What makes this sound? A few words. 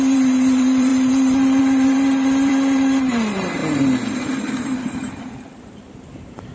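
mixer grinder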